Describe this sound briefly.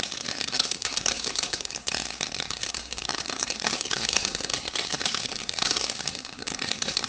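Black Cat Hobgoblin firework fountain spraying sparks: a loud, dense hiss thick with crackling.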